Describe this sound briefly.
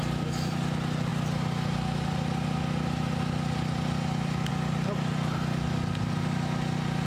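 An engine running steadily at idle close by, its note unchanging, with indistinct voices over it.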